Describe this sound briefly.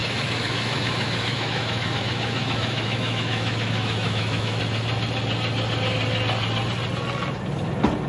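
Circular sawmill running steadily.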